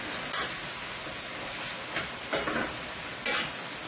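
Chicken pieces sizzling in oil in a stainless steel skillet while being stirred with a metal spoon. The spoon scrapes and clinks against the pan a few times, loudest about half a second in and again about three and a half seconds in.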